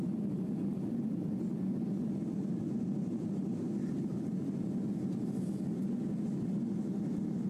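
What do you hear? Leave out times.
Jet airliner's engines and airflow heard inside the passenger cabin during the climb after takeoff: a loud, steady, low drone.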